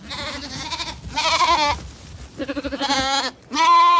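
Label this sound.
sheep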